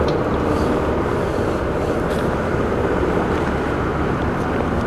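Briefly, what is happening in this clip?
Steady low rumble of distant engines.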